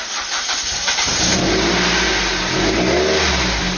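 Car engine cranked by the starter for about a second, turned over by a freshly fitted battery after sitting unused a long time, then catching and running. The revs rise and fall once about three seconds in before settling toward idle.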